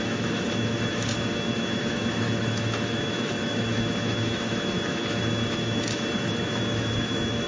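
Steady mechanical drone from a running machine, with a constant high whine over a low hum that swells and fades every second or two. A couple of faint light clicks sound over it.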